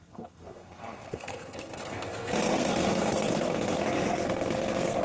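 A junk-built mini moped's 50cc engine is quiet at first, then comes in suddenly about two and a half seconds in and runs loud and steady at high revs as the moped pulls away.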